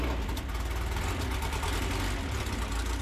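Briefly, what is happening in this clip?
Start-up of a drag-racing air-cooled Volkswagen engine running on straight methanol, its oil and heads preheated beforehand: a whirring cranking sound falling in pitch.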